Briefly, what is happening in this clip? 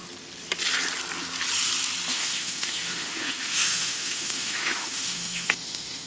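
Raw chicken pieces coated in green mint masala being stirred and turned in a hot clay pot, sizzling and scraping with small clicks.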